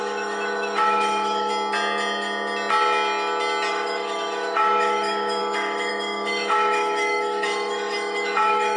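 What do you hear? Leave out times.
Orthodox church bells rung by hand from a belfry, the clappers pulled by ropes.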